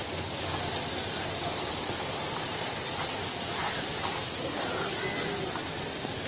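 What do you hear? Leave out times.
Steady hissing street background noise, with faint voices now and then.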